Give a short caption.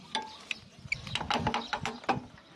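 Irregular metal clicks and clanks at a Yanmar TF105 single-cylinder diesel engine on a walking tractor as it is worked for starting.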